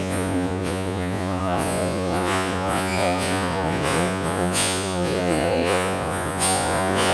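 Plastic table tennis ball bouncing and being tapped, a string of sharp, irregular clicks, over a steady low hum and background chatter.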